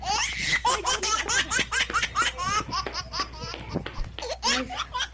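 A boy laughing in quick, repeated bursts.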